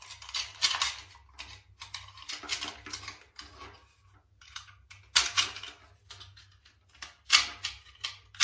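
Hand tile nippers clipping small river-rock pebble tiles off their mesh sheet: a run of irregular sharp clicks and snaps, with loose stone pieces knocking together. The loudest snaps come about five and a half and seven and a half seconds in.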